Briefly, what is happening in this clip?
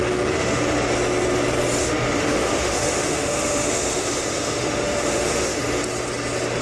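Lathe running with abrasive paper held against the spinning turned workpiece: a continuous sanding hiss over the motor's steady low hum.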